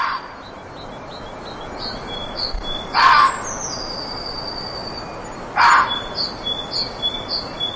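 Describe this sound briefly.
Birdsong: high whistled notes, some held and some in quick repeated series.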